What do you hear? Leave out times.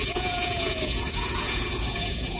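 Hot garlic-and-asafoetida oil tempering (chhaunka) sizzling in a pot of chickpea-leaf saag, the hiss fading as it settles.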